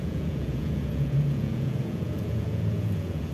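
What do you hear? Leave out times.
LiAZ-5293.54 low-floor city bus heard from inside the passenger cabin while moving.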